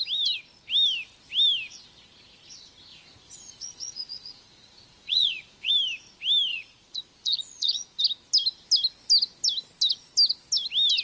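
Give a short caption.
Songbirds singing: repeated phrases of quick, high chirping notes mixed with falling sweeps, in three main bouts separated by quieter stretches of softer calls.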